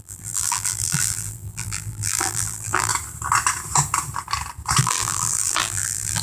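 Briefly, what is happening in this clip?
Stiff cardstock paper rustling and crackling as it is unfolded, refolded and creased by hand, with a few sharper crinkles.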